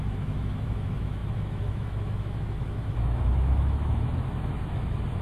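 Fire engine's diesel engine idling with a steady low hum, louder and deeper for about a second around three seconds in.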